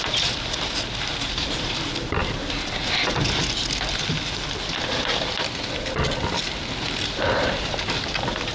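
Crumpled paper-towel bedding rustling and crackling as baby rats burrow and move about under it, with scattered sharp clicks at irregular moments, several of them in the middle stretch.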